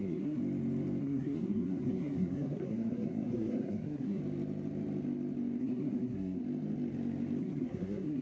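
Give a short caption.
Honda CBR1000RR-R Fireblade SP's inline-four engine idling steadily through an aftermarket SC Project exhaust, loud even with the catalytic converter still fitted, warming up from cold.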